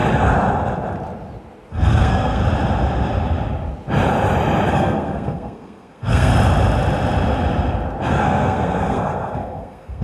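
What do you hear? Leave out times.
Heavy, amplified breathing.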